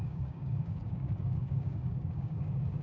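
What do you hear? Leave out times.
Car engine and road noise heard from inside the cabin while driving on a wet road.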